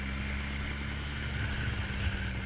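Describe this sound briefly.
Vehicle engine heard from an onboard camera while driving a winding road.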